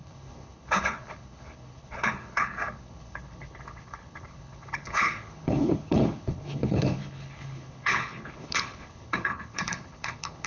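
Aviation snips cutting a painted steel Z closure: irregular sharp metallic snips and clicks as the blades close on the sheet metal, with a few louder knocks about halfway through and a quicker run of small snips near the end.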